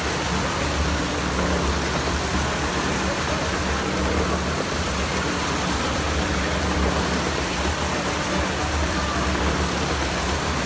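Go-kart engine running at a steady speed as the kart circles the Wall of Death, a constant drone under a wide haze of noise.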